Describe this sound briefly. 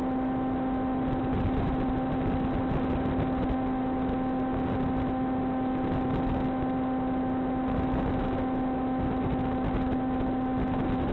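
Onboard audio of an electric FPV flying wing in flight.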